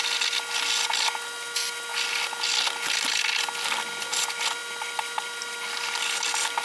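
Toothbrush bristles scrubbing the solvent-wet slide of an old Stevens 820B shotgun, in short irregular strokes with a few light clicks of the metal part.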